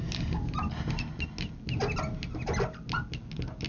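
Felt-tip marker writing on lightboard glass: an irregular run of short squeaks and light ticks as the tip strokes and taps the glass.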